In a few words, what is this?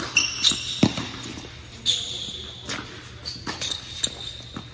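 tennis rally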